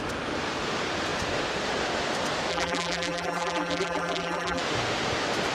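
Steady rush of water running at a canal lock, an even hiss that grows slightly louder.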